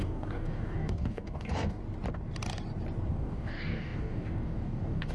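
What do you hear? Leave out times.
Clicks and knocks of a camera being handled and repositioned on a car dashboard, over the steady low rumble of the car.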